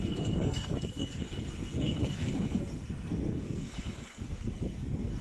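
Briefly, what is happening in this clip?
Wind buffeting the microphone, a loud, uneven low rumble that rises and falls in gusts.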